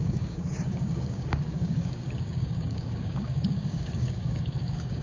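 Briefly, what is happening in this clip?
Water splashing and lapping at the side of a boat over a steady low rumble, as a hooked salmon is played near the net.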